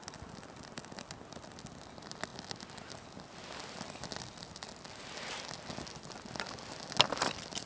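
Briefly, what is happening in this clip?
Wood fire crackling. First a small kindling fire with faint crackles and light wooden clicks as split sticks are set against it.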